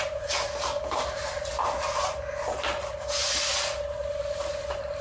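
Scattered light clinks, knocks and a brief rustle of plates and utensils being handled during a meal, over a steady hum. One knock about one and a half seconds in is the loudest.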